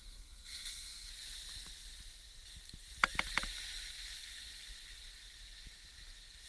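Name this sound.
sauna stones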